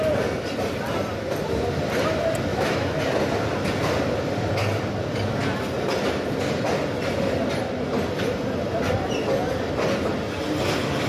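Passenger coaches of the Tezgam express rolling out on the neighbouring track, wheels clacking over rail joints at irregular intervals, over the chatter of a platform crowd.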